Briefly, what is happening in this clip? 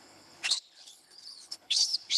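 Infant macaque screaming, in rapid runs of short, shrill, high-pitched squeals broken by a few brief pauses.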